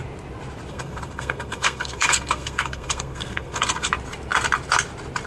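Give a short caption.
Hand wrench clicking and tapping on a steel wheel's lug nuts as they are checked for tightness: irregular sharp metallic clicks in short clusters.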